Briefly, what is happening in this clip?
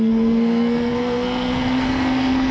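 2016 Kawasaki ZX-10R's inline-four engine at racing speed.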